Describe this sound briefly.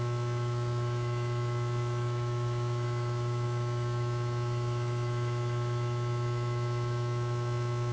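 Steady, unchanging low hum with a few fainter higher tones over faint hiss.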